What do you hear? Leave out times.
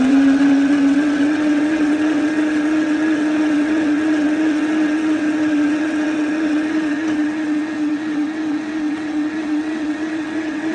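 High-speed countertop blender blending frozen strawberries with cooked millet.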